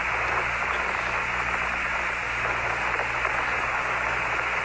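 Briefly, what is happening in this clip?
Steady hiss of static on the Apollo 15 air-to-ground radio link between transmissions, with a faint low hum underneath.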